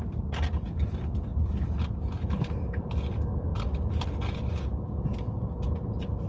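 Close-up eating of a salad: crunchy bites and scattered sharp clicks and scrapes of a plastic fork, over a low steady hum.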